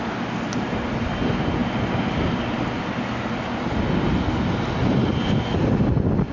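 Steady rumble of jet aircraft engine noise, with wind buffeting the microphone and growing louder in the second half.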